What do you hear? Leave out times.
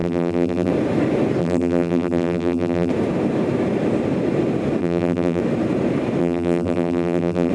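Steady cabin rumble inside an Embraer E-195 airliner climbing after takeoff: the drone of its two GE CF34-10E turbofan engines and the airflow over the fuselage, even and unchanging.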